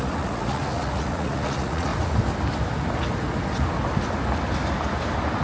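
Steady rumble of road traffic on a city street, with footsteps on the paved sidewalk.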